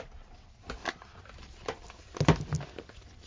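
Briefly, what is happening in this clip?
Handling and rustling noises with scattered clicks and knocks as a person shifts about in a cramped compartment.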